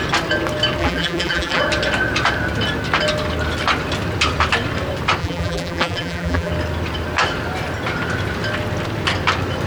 Triest, Italien - Trieste - Sailing port
Loose halyards hitting masts in some pretty strong wind blasts at a sailing port in Trieste, recorded on the steps in the quay wall.
[Sony PCM-D100 with Beyerdynamic MCE 82]